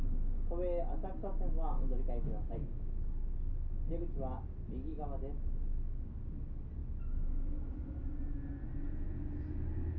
from Kamiyacho to Ueno station